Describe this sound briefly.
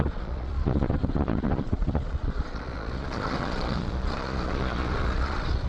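Wind rushing over the camera microphone and tyres crunching on loose gravel as a mountain bike descends a rough forest track at speed, with the rattle and knock of the bike over stones.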